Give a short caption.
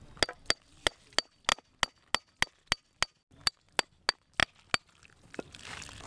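A steel cleaver being hammered through a jackfruit with a wooden stick.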